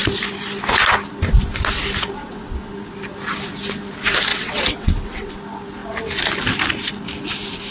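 Paper sketchbook pages being handled and turned, soft rustles and light clicks coming a few times at irregular moments, over a faint steady hum.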